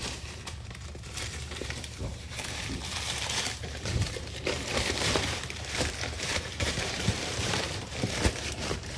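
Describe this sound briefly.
A plastic bag being handled and crumpled close to the microphone: continuous crinkling and rustling with occasional sharper crackles.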